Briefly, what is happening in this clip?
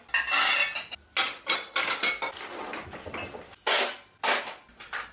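Dishes, glasses and cutlery clinking and knocking against each other and against the dishwasher racks as a dishwasher is unloaded and its contents put away, in quick irregular strokes.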